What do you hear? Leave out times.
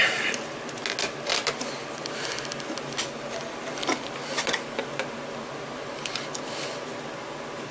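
Irregular small clicks and taps of hands working small hardware (nuts, bolts and standoffs) onto a board, with handling rustle close to the microphone.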